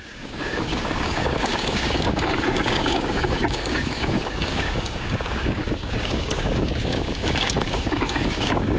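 Downhill mountain bike running down a steep, loose dirt descent: wind on the microphone and tyres on loose ground, with the bike rattling and knocking over bumps. It builds up within the first second.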